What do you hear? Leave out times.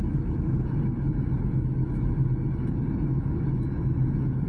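Jet airliner cabin noise in flight: a loud, steady, low rumble of the engines and rushing air, unchanging in pitch or level.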